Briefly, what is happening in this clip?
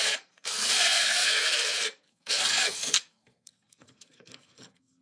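Ryobi cordless drill driving a 4-inch hole saw through a sheet of board, run in three bursts with brief stops, the last one short, as the drill struggles with the big saw. Faint clicks and rustles follow as the saw comes free of the cut.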